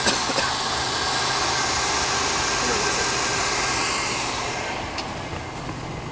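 Car engine idling with the hood open: a steady low hum under a loud even hiss, the hiss fading about four and a half seconds in.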